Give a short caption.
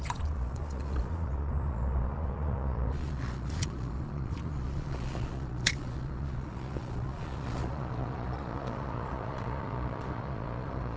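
Steady low hum of a small boat's electric trolling motor.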